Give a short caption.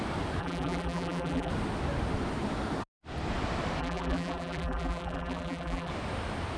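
Mountain stream rushing over rocks, a steady rush of water.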